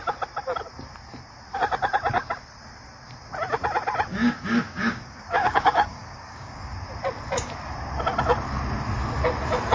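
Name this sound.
goose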